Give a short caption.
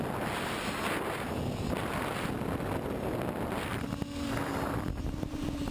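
TBS Discovery quadcopter's brushless motors and propellers buzzing in flight, heard from the onboard camera, over a steady rush of air across the microphone.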